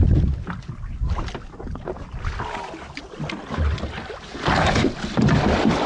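Sea water slapping and splashing against the hull of a small outrigger boat, with wind buffeting the microphone. There is a low thump right at the start and louder splashes about five seconds in.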